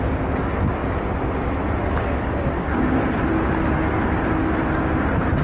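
Small harbour ferry's engine running with a low, steady hum as the boat pulls away from the landing stage, over a steady noisy background.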